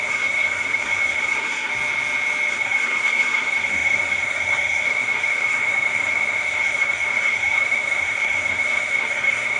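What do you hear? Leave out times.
Small DC motor of a homemade mini aquarium pump running with a steady high-pitched whine, over water splashing from the outlet tube into a glass tank.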